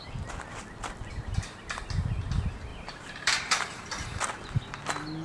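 Footsteps on gravel, a step about every half second with some gaps.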